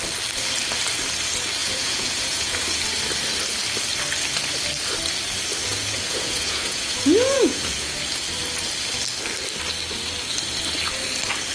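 Slices of marbled beef ribeye sizzling on an electric tabletop grill pan: a steady frying hiss with small crackles. A short hummed tone rises and falls about seven seconds in.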